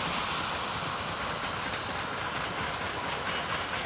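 DB class 64 two-cylinder steam tank locomotive working under full steam as it passes with its passenger coaches, a steady train noise with the coaches' wheels clicking over the rail joints.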